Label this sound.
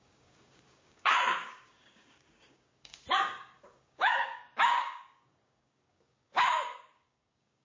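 dog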